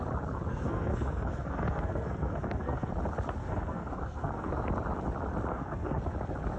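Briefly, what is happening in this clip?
Wind blowing hard across the microphone: a steady, loud low rumble, with a few faint ticks in it.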